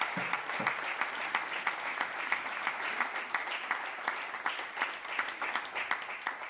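A small audience applauding, the clapping thinning out and dying away near the end.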